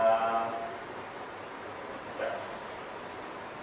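A voice holding a drawn-out hesitation sound, like a long 'uhh', for nearly a second at the start, with a second short vocal sound about two and a half seconds in, over steady room hiss.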